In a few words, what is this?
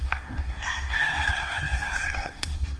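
rooster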